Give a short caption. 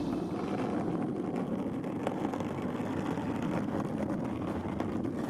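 Skateboard wheels rolling on concrete under a cardboard box with a rider in it.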